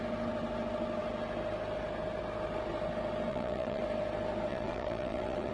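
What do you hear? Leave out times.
Aveling-Barford tandem road roller's diesel engine running steadily at an even speed, with a steady high note over the engine sound.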